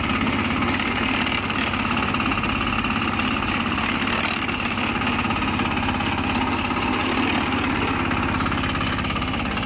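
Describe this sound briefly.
Small 7 hp single-cylinder diesel engine running steadily at a constant speed.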